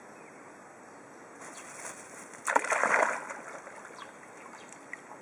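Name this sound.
dog splash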